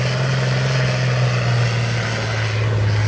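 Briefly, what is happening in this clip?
Diesel engine of a green John Deere farm tractor running hard under full load as it drags a weight-transfer pulling sled.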